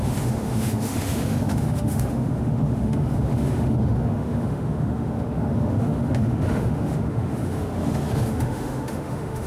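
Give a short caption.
Steady low rumble of a car running on the road, with a few faint clicks.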